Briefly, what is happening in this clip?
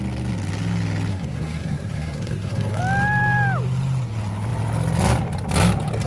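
A 1,500-horsepower competition monster truck engine running as the truck drives slowly and comes up close, getting louder.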